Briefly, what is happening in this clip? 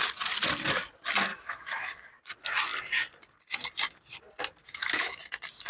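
Dry leaves rustling and crackling as a leaf-wrapped bundle is handled and its leaf-strip ties are pulled off, with irregular scraping and rubbing.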